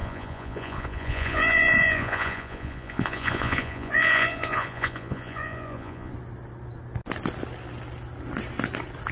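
Cat meowing three times, two drawn-out calls and then a short one, asking for food.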